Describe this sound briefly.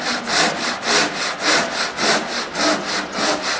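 Japanese handsaw made for green oak cutting through a redwood beam by hand, in quick, even strokes.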